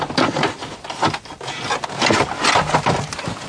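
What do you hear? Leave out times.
Hollow plastic clunks, knocks and scrapes as a folding portable camp toilet is set down into a plywood box over a bucket: a string of irregular short knocks.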